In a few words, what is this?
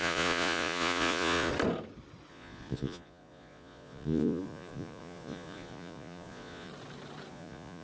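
car engine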